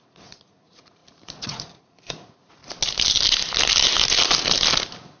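A foil trading-card pack wrapper being torn open and crinkling, a dense crackle lasting about two seconds that starts about three seconds in, after faint ticks of cards being handled.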